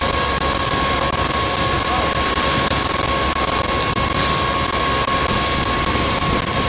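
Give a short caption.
Fire pump engine running steadily under load, with a constant high whine over a low rumble, while it feeds a charged hose line.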